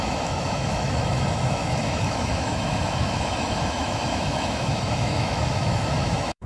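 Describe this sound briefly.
Portable gas tent heater burning with a steady hiss and rumble.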